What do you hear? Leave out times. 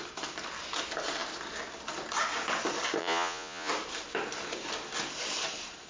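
A paper-card dodecahedron model being turned and handled in the hands: irregular rustling and scraping of card, several louder rustles spread through.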